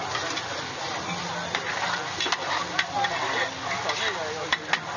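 Oyster omelette frying in oil in a large flat wok, with a steady sizzle as it is stirred, and several sharp clinks of metal utensils against the pan.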